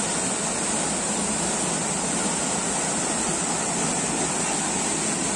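Waterfall rushing: a loud, steady noise of falling water, with a steady high hiss above it.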